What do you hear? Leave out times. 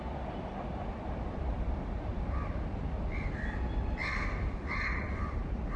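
A crow cawing repeatedly.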